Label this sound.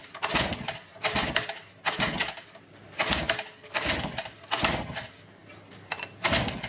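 outboard pull-starter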